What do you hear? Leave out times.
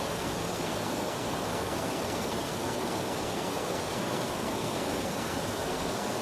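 Mountain stream water rushing steadily over a rocky bed, an even unbroken rush of water.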